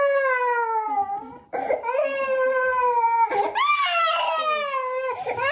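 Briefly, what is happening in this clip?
Toddler crying hard in long, drawn-out wails, each sliding down in pitch.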